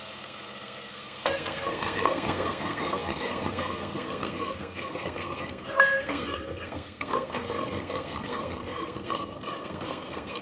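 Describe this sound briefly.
A metal spoon stirring and scraping a thick masala in a pan, with a sizzle.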